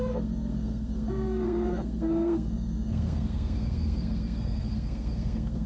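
Consul Frost Free Duplex refrigerator running with a steady low hum and short squealing, voice-like tones: three in the first couple of seconds, each lower in pitch than the last. After that the hum deepens and a thin high whine holds for about two seconds. It is the running noise of the fridge while it cools, the noise its owner says makes it 'talk'.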